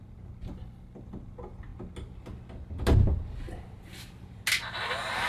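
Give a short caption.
Handling clicks and a loud thump as the plug goes into the outlet.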